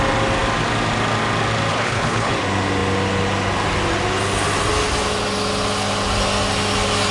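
Serra Montana AD 90 mobile band sawmill running with a steady engine hum. Its tone steps up about two and a half seconds in, and a brighter hiss of the band blade cutting through the log grows about four and a half seconds in.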